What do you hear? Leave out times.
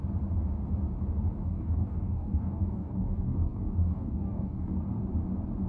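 Car cabin noise while driving: a steady low rumble of tyres and engine on the road.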